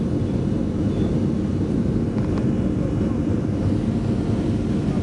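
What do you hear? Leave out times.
Cabin noise inside a Boeing 737-500 climbing after takeoff: the steady, deep sound of its CFM56-3 turbofan engines and the rushing air, with a few faint steady tones over it.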